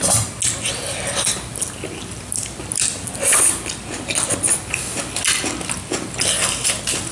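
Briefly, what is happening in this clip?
Close-up chewing and biting of a person eating rice and cooked leafy greens by hand: a steady run of short, wet mouth clicks, with a few louder ones.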